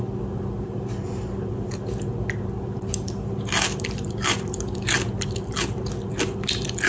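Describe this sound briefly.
A person biting and chewing crisp pickled vegetables (dưa món: carrot, daikon, kohlrabi and papaya in a fish-sauce brine), giving irregular crunches. The crunch is the sign that the pickles have stayed crisp.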